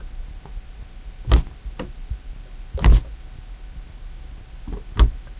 Ceiling Light Switch on 1990 Volvo 240 Sedan
The ceiling light switch being flicked on a 1990 Volvo 240 DL sedan.
1990s, vintage, vehicle, volvo, 1990, volvo-240, car, cars, old-car, light, old-cars, 90s, switches, 1990s-car, light-switch, automotive, 240, antique-car, switch, nineties, vintage-car